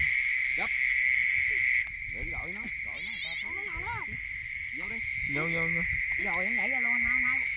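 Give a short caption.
Night chorus of frogs and insects in a wet rice field: a steady high-pitched drone.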